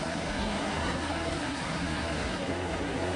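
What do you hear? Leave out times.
Grillo FD 2200TS out-front ride-on mower running steadily while mowing: its engine and spinning cutting deck make an even, continuous sound.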